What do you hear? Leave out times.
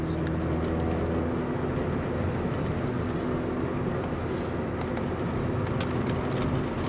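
Car engine and road noise heard from inside the cabin while cruising, the engine note rising and falling with throttle and speed.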